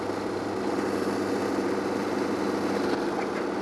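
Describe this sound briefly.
Pillar drill motor running with a steady hum while it drills holes in an aluminium plate.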